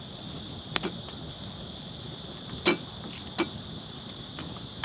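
Wood campfire crackling: a handful of sharp pops, the loudest about halfway through, over a steady high-pitched hiss.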